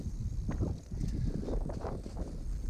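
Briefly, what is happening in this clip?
Strong wind buffeting the microphone: a loud, uneven low rumble.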